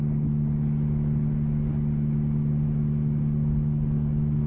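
MG Midget Mk3 sports car at a steady cruise: a constant engine drone with road noise, the pitch holding level throughout.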